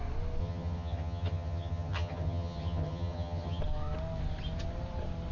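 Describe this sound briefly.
Small clicks, taps and knocks of hand-fitting bolts and a plastic fairing panel on a motorcycle, over a low rumble.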